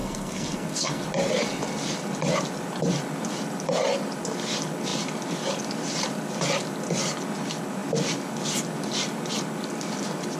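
Wooden spoon stirring minced turkey in a non-stick wok: irregular knocks and scrapes of the spoon against the pan, a few louder clacks in the first half.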